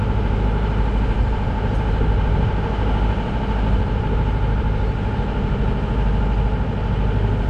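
Sailboat's engine running steadily while the boat motors along under power.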